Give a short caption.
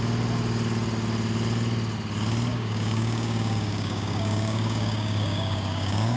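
Turbocharged diesel engine of a Pro Stock pulling tractor revving up, held at high revs.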